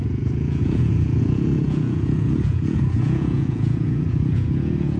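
Several motorcycles, street bikes and dirt bikes, running close together and pulling away, their engines building up and holding at a steady loud pitch.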